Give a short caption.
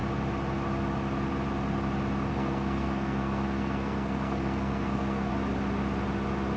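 Steady drone of an aircraft's engine or rotors, several constant tones at one unchanging pitch with no let-up.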